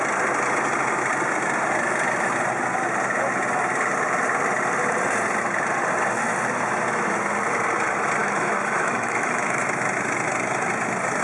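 Engine of a heavy tracked military vehicle running steadily as it drives in the rain.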